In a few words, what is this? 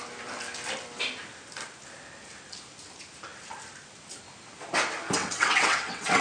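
glaze bucket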